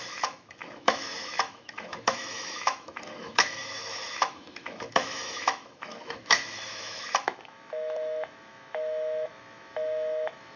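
Rotary dial of a Northern Electric Galion desk telephone being pulled and released seven times, each return a short whirr of pulse clicks, the longer returns for the higher digits. Then, about seven and a half seconds in, a busy signal sounds from the off-hook handset: a two-note tone pulsing on and off about once a second, meaning the number dialled is engaged.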